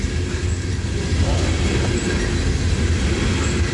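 Loaded coal hopper cars of a freight train rolling past on jointed track, with a steady low rumble of steel wheels on the rails.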